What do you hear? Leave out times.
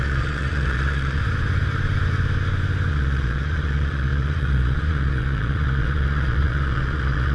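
Motorcycle engine running steadily at an even cruising speed, heard from on the bike itself, with a constant low rumble and road and wind noise mixed in.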